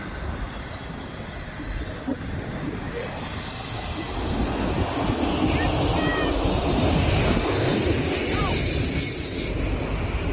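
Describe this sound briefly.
Freight train of autorack cars rolling past at close range: a continuous rumble of steel wheels on rail, with rattling from the cars and scattered clanks and clicks.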